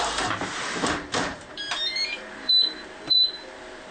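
Bagotte air fryer: the basket is pushed home with a couple of knocks, then the touch panel sounds a quick run of short stepped tones followed by two loud, short, high beeps as the cooking time and temperature are set.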